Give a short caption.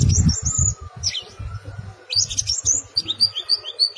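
Male oriental magpie-robin singing: a long run of varied, clear whistled phrases, the short notes sliding up and down, with brief pauses between phrases.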